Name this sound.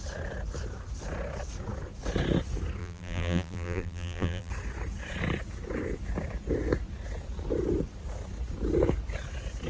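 wild cat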